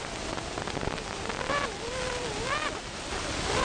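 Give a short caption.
Racing quadcopter's Novak Breeze 2206 2400kv brushless motors and propellers whining, heard from the camera mounted on the quad. The pitch rises and falls with throttle.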